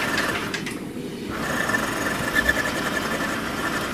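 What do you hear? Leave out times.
Mini lathe running faintly in several short spells, a thin steady whine with a hiss as emery cloth and sandpaper are held against the spinning steel shaft to sand it down to an even 8 mm. Short clicks and taps come in the pauses between spells.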